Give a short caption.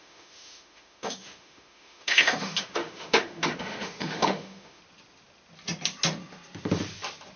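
Handling noise from working on a plastic RC buggy body and roll cage: scattered clicks and knocks with several short bursts of rustling and scraping.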